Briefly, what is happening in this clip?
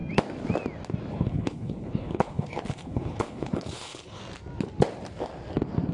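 Fireworks going off.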